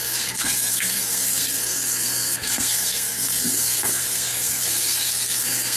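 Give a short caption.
Bathroom sink tap running steadily into the basin, with a few short splashes as hands scoop water to rinse a face.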